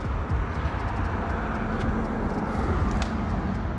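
Steady background noise with a faint low hum through the middle of it, and a few faint ticks.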